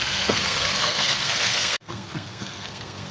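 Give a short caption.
Chopped garlic, shallots, ginger, galangal and lemongrass sizzling in hot oil in a wok as they are sautéed until fragrant, stirred with a spatula.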